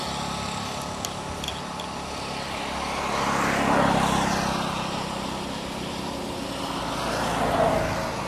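Motor traffic: a steady low engine hum, with vehicles passing and swelling louder twice, about three and a half and seven and a half seconds in.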